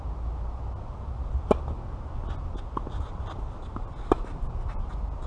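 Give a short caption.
Tennis ball struck by rackets in a rally.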